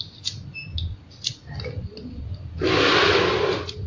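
Light clicks of peeled garlic cloves and shallot pieces dropping onto a stone mortar, several in the first second and a half. Near the end comes a louder rustle lasting about a second.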